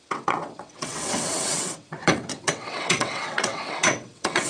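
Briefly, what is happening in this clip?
Steel parts of a speed vise clicking, rattling and scraping as the movable jaw and its buttress-threaded lead screw with half-nut are handled and worked along the bed.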